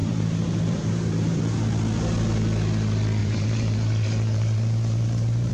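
A motor engine running steadily at one low pitch, with no change in speed.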